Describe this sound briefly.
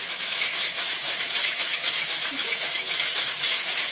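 Ice rattling hard in a metal cocktail shaker, shaken fast and evenly, the wet shake of an egg-white cocktail.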